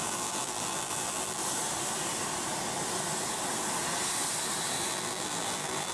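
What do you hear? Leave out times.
McDonnell Douglas MD-83 jet airliner's two rear-mounted Pratt & Whitney JT8D turbofans at takeoff power as the aircraft accelerates down the runway. A loud, steady jet noise with a strong hiss, holding level throughout.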